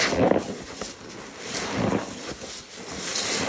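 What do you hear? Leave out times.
Soap-soaked kitchen sponge squeezed over and over by rubber-gloved hands in a bowl of thick suds, squelching and crackling with each squeeze, about eight squeezes at a steady pace.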